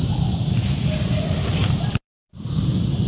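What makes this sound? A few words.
insects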